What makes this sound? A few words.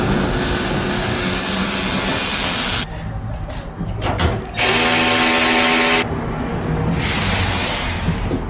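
welder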